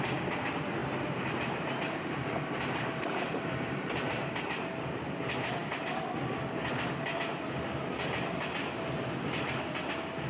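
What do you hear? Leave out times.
Electric train running slowly over the station tracks with a steady rumble.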